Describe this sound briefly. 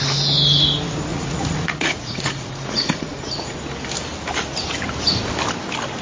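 Dogs splashing and nosing about in the water of a shallow plastic paddling pool, with many small splashes and clicks.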